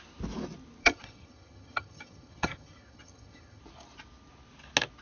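A handful of scattered sharp clicks and light knocks, the loudest near the end: parts of a Brother sewing machine being handled and fitted back together.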